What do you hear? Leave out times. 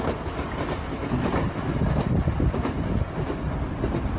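Chichibu line electric train passing close by with repeated wheel clicks over the rail joints.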